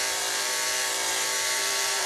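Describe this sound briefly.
Corded electric dog grooming clippers with a #10 blade running steadily, a constant buzzing hum, as they shave the hair on a Shih Tzu's face.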